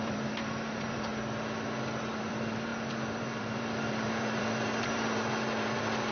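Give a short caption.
A 280-horsepower McCormick tractor's engine running steadily under load, a constant drone, while it drives a Falc Freeland rotary plough through wet soil.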